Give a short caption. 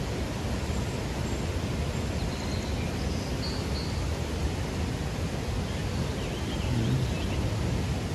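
Waterfall: a steady, even rush of falling water, with a few faint high chirps over it.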